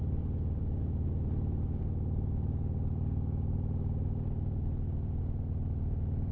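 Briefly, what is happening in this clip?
Harley-Davidson Street Glide's V-twin engine running steadily at cruising speed, heard from the rider's seat with a deep, even drone.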